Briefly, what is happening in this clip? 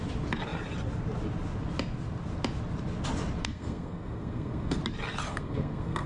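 Water running in a commercial kitchen, with scattered clinks and knocks of utensils and pans over a steady low hum.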